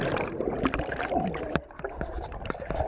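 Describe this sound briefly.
Underwater gurgling and bubbling, heard by a chest-mounted GoPro submerged in a muddy pool after a plunge from a swinging obstacle.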